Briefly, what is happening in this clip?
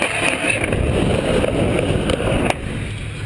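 Skateboard wheels rolling hard across a wooden skate bowl, a continuous loud rumble, with a few sharp clacks from the board.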